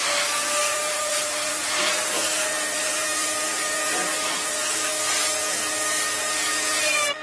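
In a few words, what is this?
spray gun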